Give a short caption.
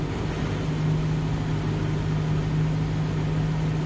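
Kubota MU5502 tractor's four-cylinder diesel engine running steadily under load, heard close up, as it works a rotavator through a flooded, muddy paddy field.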